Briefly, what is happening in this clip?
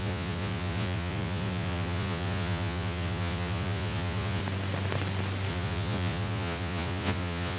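Steady hiss and low hum of an old film soundtrack carrying no recorded sound, with a few sharp clicks and pops scattered through.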